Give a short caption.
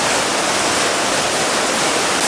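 Steady rushing and splashing of water thrown off the turning scoop wheel of a steam pumping station as it lifts water.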